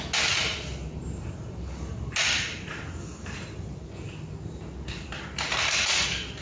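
Several short clicks and clacks from the clamp head of an aluminium bicycle repair stand being turned and worked by hand, with the busiest cluster about six seconds in.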